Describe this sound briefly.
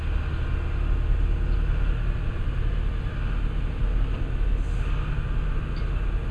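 Diesel engine of a rail-mounted tie crane running steadily, a low rumble, as the machine is positioned on the track.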